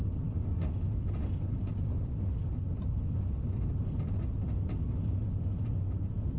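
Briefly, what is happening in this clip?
Diesel-hydraulic engine of a DB class 294 shunting locomotive running with a steady low drone, heard from inside the cab, with scattered faint clicks from the wheels on the track.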